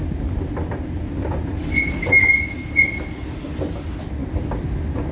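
Underground light-rail station ambience: a steady low rumble of rail traffic, with a high squealing tone about two seconds in, heard in three short pieces over about a second, of the kind made by train wheels squealing on the rails.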